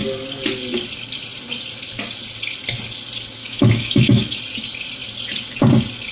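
Steady rush of water running from a kitchen sink tap. A few short louder sounds break in about halfway, with a brief vocal sound near the end.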